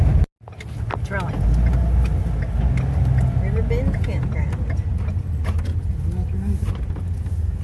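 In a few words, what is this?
car interior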